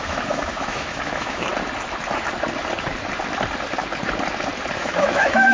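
Water trickling and splashing steadily. Near the end a rooster starts to crow.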